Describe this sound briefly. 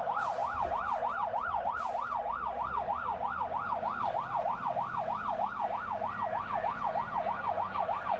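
A fire engine's siren heard from inside the cab.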